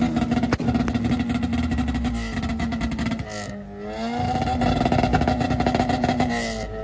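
Car engine revved hard and held at high revs. The revs dip and climb back about halfway through and again near the end.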